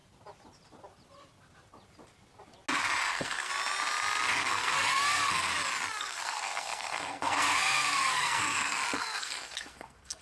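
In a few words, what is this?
power drill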